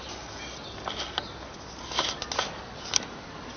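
Cat chewing dry kibble: a few faint, crisp crunches and clicks, scattered and irregular, with a small cluster about two seconds in.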